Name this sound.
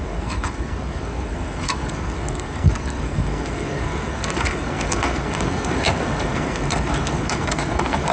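rain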